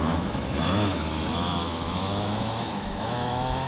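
Small gas engine on a child's ride-on vehicle running steadily at low revs, its pitch wavering briefly about a second in and again near the end.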